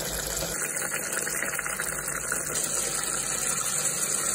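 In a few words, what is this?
sizzling food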